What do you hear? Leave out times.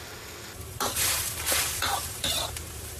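A metal ladle stirring boiling soup in a wok.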